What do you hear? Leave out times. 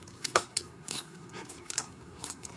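Hands squeezing clear blue slime, with many small soft clicks and squelches.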